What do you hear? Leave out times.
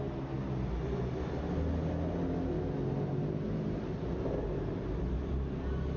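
Two BMW M4s, a Hamann-tuned car and one with an Akrapovič exhaust, their twin-turbo straight-six engines running in a road tunnel.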